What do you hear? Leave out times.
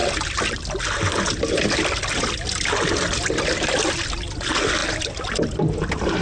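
Water splashing and trickling in a boat's fish well as a catch of live catfish thrashes in it, with irregular sharp splashes throughout.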